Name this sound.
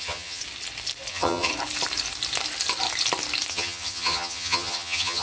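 frying food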